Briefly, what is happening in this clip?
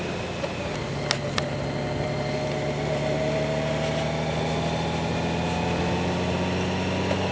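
Honda Gold Wing's flat-six engine running at low road speed. Its pitch climbs slowly.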